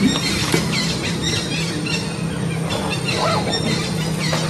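Wild birds chirping: many short, high calls and whistles, over a faint steady low hum.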